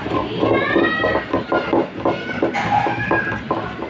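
Screwdriver turning a screw into a vacuum motor's carbon-brush holder: a series of sharp clicks, about four a second, as the screw is tightened. A short high squeak comes about a second in.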